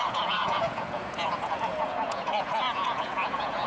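A flock of greylag geese honking, many short calls overlapping one another, loudest in the first second.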